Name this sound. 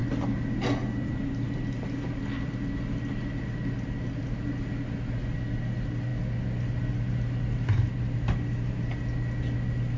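machine hum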